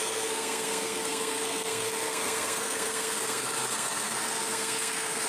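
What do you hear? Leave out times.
Computerized embroidery machines stitching, including a Fuwei two-head machine.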